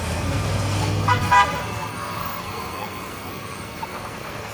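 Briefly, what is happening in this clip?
Road traffic through an intersection.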